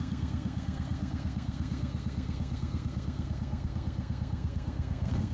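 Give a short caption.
1992 Yamaha Virago's air-cooled V-twin idling steadily with an even, quick pulse, freshly tuned and running well.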